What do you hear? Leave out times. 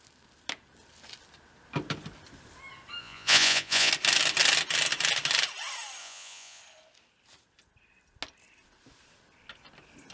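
Corded electric impact wrench with a 3/4-inch socket hammering on the axle-shaft flange nuts of a truck's rear hub to loosen them.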